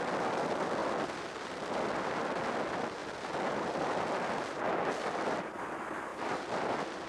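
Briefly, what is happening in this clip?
Wind rushing and buffeting on the microphone of a moving motorcycle, with the bike's engine running underneath.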